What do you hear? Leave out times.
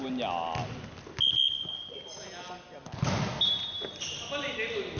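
Basketball dribbled on a hardwood gym floor among the shouts of players and spectators, echoing in a large indoor hall.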